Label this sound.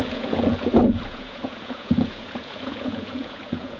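canoe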